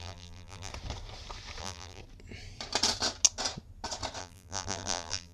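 Thin metal lock picks and tension wrenches being handled and sorted through: light clinks and scrapes in two short clusters, about three seconds in and again around five seconds.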